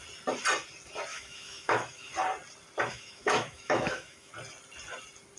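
Wooden spatula scraping and knocking against a frying pan while stirring a soft paneer bhurji mixture, in a series of irregular strokes that die away about four and a half seconds in.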